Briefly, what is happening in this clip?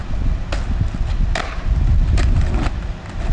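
Skateboard deck clacking against an asphalt street as freestyle flip tricks are popped and landed. About a dozen sharp, irregular clacks sound over a steady low rumble.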